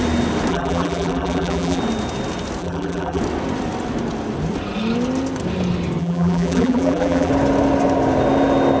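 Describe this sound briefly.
Nissan Skyline R33 GT-R's twin-turbo straight-six heard from inside the cabin at racing speed: the engine note climbs slowly through a long pull, falls back, dips and jumps several times in quick succession through downshifts.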